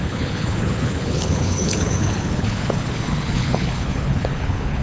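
Steady low rumble of road traffic, with faint thin high-pitched tones over it for much of the time.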